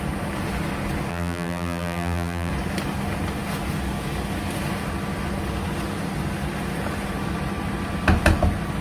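Steady mechanical hum of a kitchen appliance, with a spoon knocking against a cooking pot a few times near the end as pasta is stirred in.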